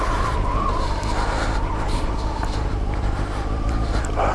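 Motorcycle engine running at low speed as the bike rolls slowly up to a stop, with a steady low rumble.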